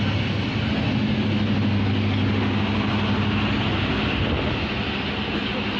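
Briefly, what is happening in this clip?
Meter-gauge intercity passenger coaches rolling past close by on the adjacent track: a steady rumble of wheels on rails with a low hum.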